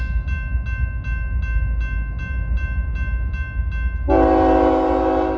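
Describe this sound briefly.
A train rolls by with a steady low rumble and a sustained high whine.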